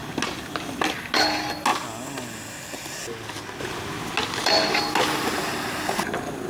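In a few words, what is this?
skateboard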